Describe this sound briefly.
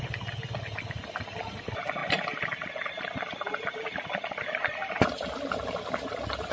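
Thick curry gravy simmering in a steel kadai: a steady crackle of small bubbles popping, with a few sharper clicks.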